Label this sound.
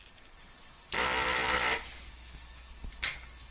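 desoldering pump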